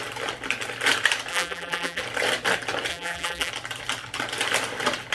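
A plastic dog-treat bag crinkling as it is handled, a rapid run of irregular crackles.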